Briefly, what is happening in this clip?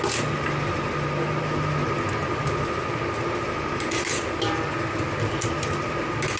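Metal spoon clinking a few times against an aluminium pot and a steel bowl as parboiled rice is scooped and spread.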